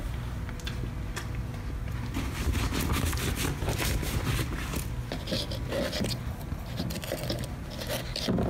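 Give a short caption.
Plastic measuring scoop scraping and tapping in plastic tubs of powder.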